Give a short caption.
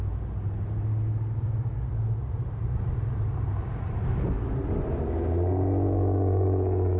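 City street traffic with a steady low rumble of wind on the microphone and cars passing.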